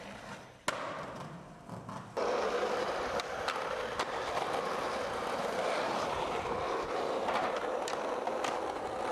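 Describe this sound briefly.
Skateboard wheels rolling over rough asphalt, a steady rumble with many small clicks.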